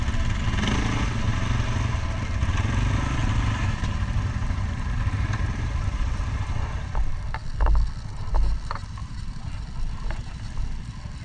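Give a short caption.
Quad bike (ATV) engine running steadily.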